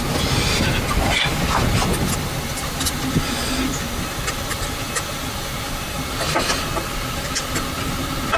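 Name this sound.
wire connectors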